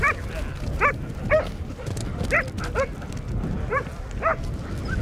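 Ibizan hound (podenco ibicenco) yelping: short, high yips that rise in pitch, about two a second at an uneven pace.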